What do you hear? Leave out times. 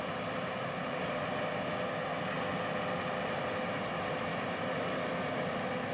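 John Deere S790 combines' diesel engines running steadily.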